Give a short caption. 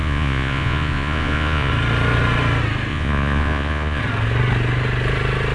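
Suzuki King Quad 750 ATV's single-cylinder four-stroke engine running as it is ridden along a dirt trail, its pitch rising and falling with the throttle.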